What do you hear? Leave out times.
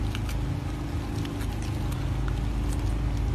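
Rhesus macaques handling and eating banana pieces: scattered small clicks and squishes over a steady low rumble with a faint hum.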